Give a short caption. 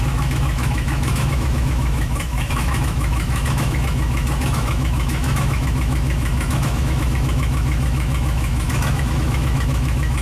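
5.7-litre Hemi V8 on an engine run stand, just started and running at a steady idle. It is pretty noisy, exhausting only through short pipes with catalytic converters.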